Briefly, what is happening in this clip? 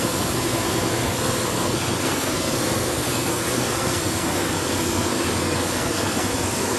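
Steady running din of a high-pressure air-conditioning hose peeling and printing line: electric gear motors, belt haul-off and spinning peeling heads.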